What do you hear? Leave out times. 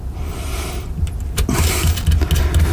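Hands threading a nut onto a cable terminal stud of an electric winch.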